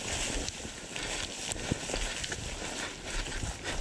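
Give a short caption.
Enduro dirt bike riding over rough forest terrain: engine noise mixed with wind on the microphone and frequent knocks and thumps from the bike.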